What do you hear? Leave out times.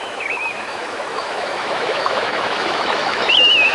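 Running water with birds chirping, fading in: a nature-sound backdrop, with three short bursts of warbling birdsong over the steady rush of the water.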